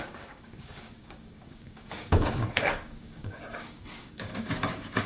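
Small clicks as the plastic cap is twisted onto a gallon milk jug, then the full jug set down on a wooden table with a single heavy thump about two seconds in. Light clinks and scrapes of a spoon in a cereal bowl follow.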